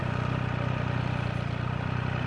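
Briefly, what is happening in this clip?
Triumph Street Triple 765 RS's three-cylinder engine idling steadily.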